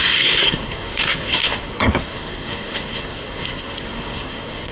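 A piece of fresh ginger rasped once across a plastic hand slicer, followed about a second later by a few sharp snips of kitchen scissors cutting the ginger slices, then faint clicks.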